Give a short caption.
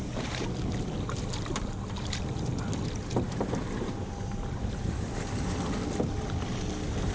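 Wind buffeting the microphone over a steady low hum from a fishing boat drifting at sea, with water lapping and a few small splashes and knocks as a fish is brought to the side of the boat.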